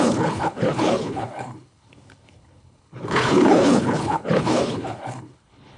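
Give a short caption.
The MGM logo lion roar.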